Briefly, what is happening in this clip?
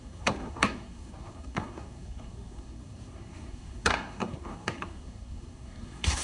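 A few separate light clicks and knocks from small parts being handled.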